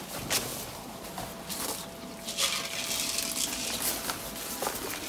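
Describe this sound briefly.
Footsteps through long grass and rustling, with a few light knocks as the spent airsoft grenade shell is picked up and handled.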